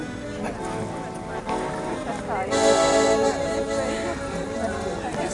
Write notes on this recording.
autumn, still there are a lot of people in the central street